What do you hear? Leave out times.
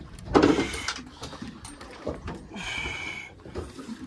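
An angler breathes hard and grunts with the strain of fighting a heavy fish on a bent rod and spinning reel. A few separate short breaths or grunts come over a low wind-and-water rumble.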